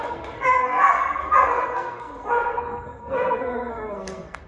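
Small dog barking repeatedly in high-pitched, drawn-out yaps, about one a second, as it runs an agility course with its handler.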